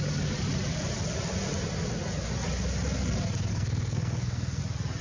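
A motor vehicle's engine running close by, its low hum dropping slightly in pitch about three seconds in, under a steady hiss.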